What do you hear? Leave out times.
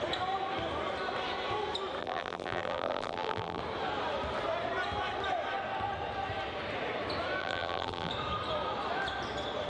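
A basketball dribbled on a hardwood gym floor during live play, against a steady din of crowd chatter and shouts ringing through the gym.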